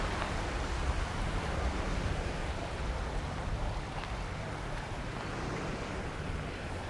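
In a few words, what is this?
ocean waves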